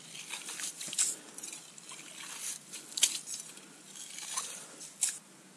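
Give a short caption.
A metal slotted ice skimmer clearing slush and water from an ice-fishing hole: wet, slushy trickling and squelching, with a handful of light, sharp scrapes and clicks as the scoop knocks against the ice.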